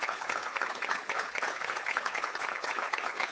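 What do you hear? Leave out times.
Audience applauding.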